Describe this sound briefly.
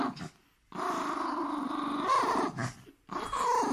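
Small Yorkshire terrier growling again and again in long growls, each broken off by a short pause for breath, with a few sharp barks or snaps among them. It is a grumpy warning growl from a dog guarding the fleece blanket it is wrapped in.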